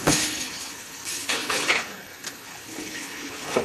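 Handling noise: a sharp knock about a quarter second in, a cluster of clattering knocks around the middle, and two quick clicks near the end.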